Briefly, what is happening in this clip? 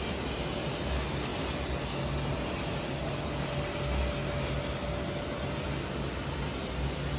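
Extrusion laminating line running, with a steady low mechanical hum and drone from the machine.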